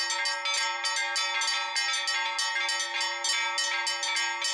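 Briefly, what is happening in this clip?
Four bronze church bells of a Maltese parish church being rung together in a festive peal, the call before a feast-day High Mass. A rapid, unbroken stream of strokes, the bells' tones ringing on over one another.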